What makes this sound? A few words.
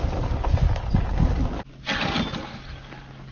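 pressure washer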